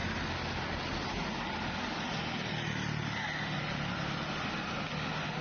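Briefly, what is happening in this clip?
Steady road traffic: engines and tyres of passing trucks, cars and motorbikes.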